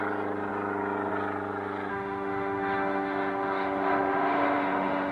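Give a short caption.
Boeing 777's twin jet engines running at low taxi thrust, a steady whine over a rushing hum. It grows steadily louder as the airliner turns to face the engine intakes toward the listener.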